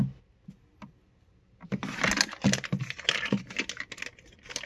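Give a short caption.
Crinkling plastic and clattering knocks as a fully thawed soft ice pack and a plastic container are handled inside a hard plastic cooler, in two long stretches of busy handling.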